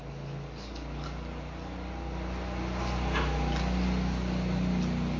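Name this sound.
spoon and plate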